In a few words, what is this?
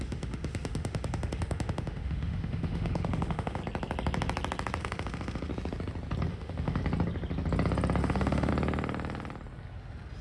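van exhaust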